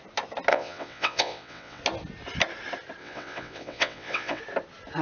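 Scissor jack being wound down with its crank handle to lower the car: a run of irregular metallic clicks and knocks from the turning handle and jack screw.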